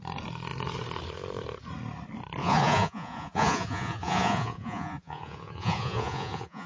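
Jaguar roaring in a series of deep, rough calls separated by short pauses, the loudest about two and a half seconds in.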